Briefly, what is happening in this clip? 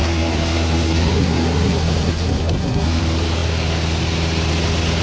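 Steady drone of a single-engine propeller plane's engine and propeller heard from inside the cabin, holding one pitch in cruise.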